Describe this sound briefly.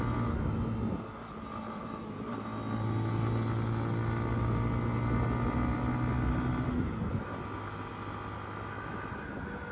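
Yamaha MT-15 motorcycle engine running under way, with wind and road rush.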